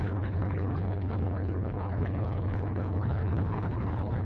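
Motorcycle engine running steadily, loud and close, with an unchanging deep hum.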